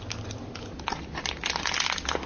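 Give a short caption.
Thin clear plastic bags crinkling as hands unwrap two small plastic toy melons.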